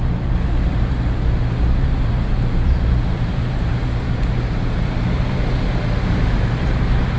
Ln., Qingtian St., Da’an Dist. - Small alley
Dogs barking, Bird calls, Traffic Sound, small Alley
Binaural recordings, Sony PCM D50